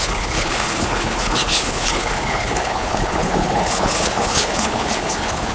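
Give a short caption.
Two sugar gliders eating an apple slice.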